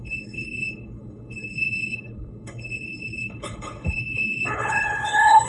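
Heat press timer beeping four times, about a second apart, to signal the end of the press cycle. Near the end the press lid is released and swung open with a louder pitched squeal of several tones that slide slightly in pitch.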